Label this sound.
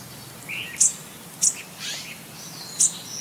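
birdsong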